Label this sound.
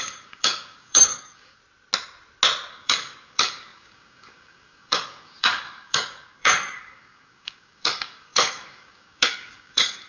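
hammering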